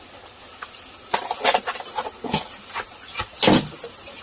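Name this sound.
knocks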